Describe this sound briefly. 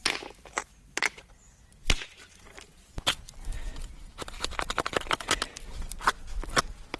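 Sharp cracks as thin flakes of layered rock are snapped off an outcrop.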